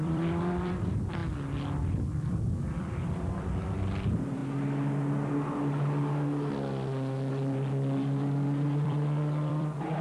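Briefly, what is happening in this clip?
Single-seater racing car engines running at full race pace, their pitch rising and falling as the cars brake and accelerate through the corner, with several cars heard at once.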